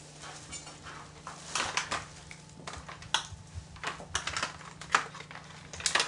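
Kitchen clatter at a cutting board: a knife and utensils knocking and clicking against the board and dishes while lobster pieces are handled, in an irregular run of sharp clicks that grows busier toward the end.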